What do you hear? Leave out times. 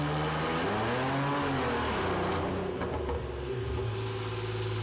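BMW 335i's N54 twin-turbo straight-six running hard on a chassis dyno, its note climbing and dropping in steps.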